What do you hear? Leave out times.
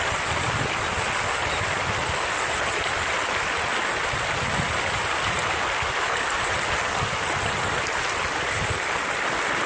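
Water rushing steadily along a concrete irrigation channel, with wind gusting on the microphone now and then.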